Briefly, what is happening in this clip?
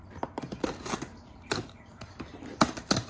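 Cardboard product box being opened by hand: a run of irregular clicks, scrapes and tearing of tape and cardboard.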